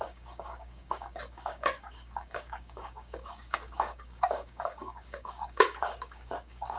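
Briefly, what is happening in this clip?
Dog gnawing and chewing on a dried beef chew: irregular crunches and clicks.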